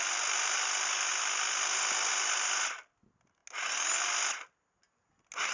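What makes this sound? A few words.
hedge trimmer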